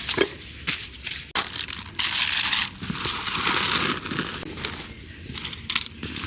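Camping gear being handled and packed away: rustling and crinkling of bags and fabric, with scattered small knocks and clicks, busiest in the middle.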